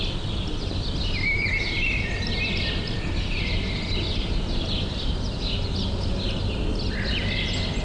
Mariánske námestie, Žilina, Slovensko - Mariánske námestie, Žilina, Slovakia
Almost empty square because of quarantine.